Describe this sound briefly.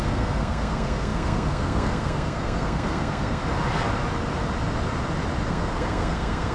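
Mercedes-Benz Actros truck driving along at a steady pace: a continuous low engine drone mixed with road noise, with short clicks or knocks now and then.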